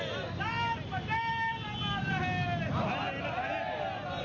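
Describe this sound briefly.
A group of people shouting slogans together in loud, rhythmic chants.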